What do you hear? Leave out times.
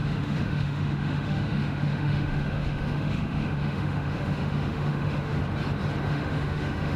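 Claas Lexion combine harvester running under load while harvesting grass seed: a steady diesel engine drone with threshing machinery.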